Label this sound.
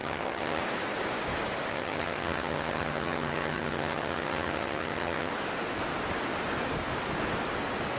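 steam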